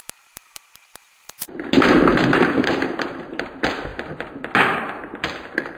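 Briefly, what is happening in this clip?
Small plastic balls on a toy tabletop pool table: a few light clicks.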